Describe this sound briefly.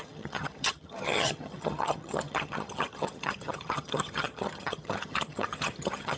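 Close-miked chewing and wet mouth sounds from eating spicy stir-fried pork intestines (gopchang) with chewy Chinese glass noodles: rapid, dense smacks and clicks.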